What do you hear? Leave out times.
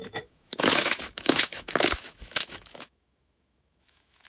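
Hands working slime at close range. First come loud squelching, crackling bursts as slime is pressed against a wire grill.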